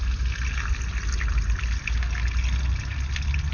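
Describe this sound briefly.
Liquid trickling and pouring, with scattered clicks and knocks.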